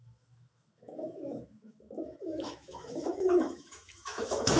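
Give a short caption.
Domestic pigeons cooing.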